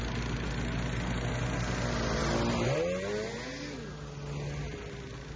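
Snowmobile engines idling steadily. Just past halfway, one snowmobile revs up and then eases off as it pulls in close by.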